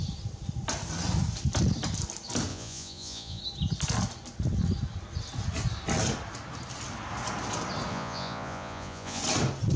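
A large cardboard shipping box being handled and opened: cardboard rustling and scraping as the flaps are pulled open, with scattered knocks and a few dull thumps.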